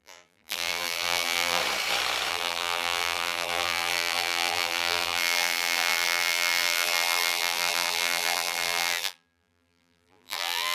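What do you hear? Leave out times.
Cordless drill spinning a grinding bit in the bolt holes of a steel bracket, enlarging the holes so the bracket sits flush.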